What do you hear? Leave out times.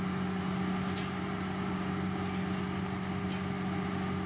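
Heavy road-construction machine's diesel engine running at a steady drone.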